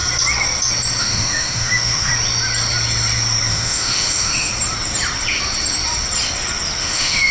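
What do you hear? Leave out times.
Steady high-pitched insect chirring with scattered short bird chirps.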